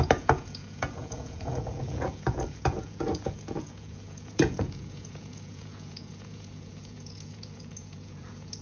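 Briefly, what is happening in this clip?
Egg omelette frying gently in a nonstick pan with a faint steady sizzle.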